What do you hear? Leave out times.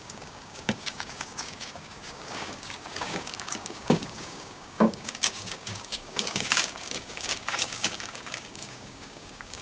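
Young Bedlington whippet puppies nursing and wriggling against their mother in a whelping box.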